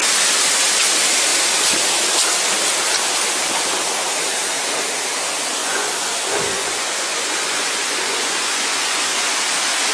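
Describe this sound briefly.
Waterfall and its rocky stream rushing steadily: a constant, even roar of falling and running water.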